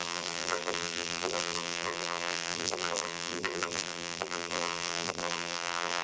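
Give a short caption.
Whole biryani spices (star anise, cardamom, cinnamon sticks, mace) sizzling in hot oil in a clay pot, a steady hiss full of small sharp pops and crackles. A wooden spatula stirs them against the clay.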